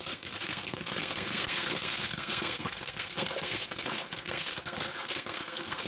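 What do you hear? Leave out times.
Nico 'Funky Dynamite' F1 firework fountain burning.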